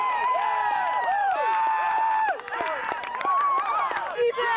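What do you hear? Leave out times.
Many voices shouting and calling out at once, overlapping throughout, from the people on the sideline of an amateur American football game.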